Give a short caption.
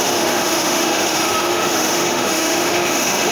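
A tractor engine running steadily and driving a circular sawmill, its large blade spinning with a steady hum.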